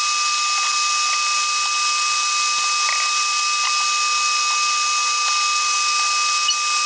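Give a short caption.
Steady, thin whir of a solder fume extractor fan with a fixed whine, and a few faint light clicks from tools working in the amplifier chassis.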